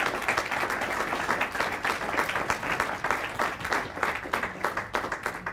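Audience applauding, a dense steady clapping that thins a little near the end.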